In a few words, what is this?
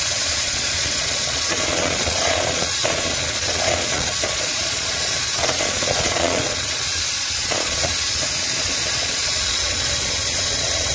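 hand blender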